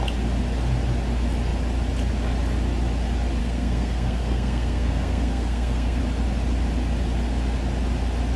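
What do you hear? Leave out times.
Steady whooshing background noise with a constant low hum, unchanging throughout.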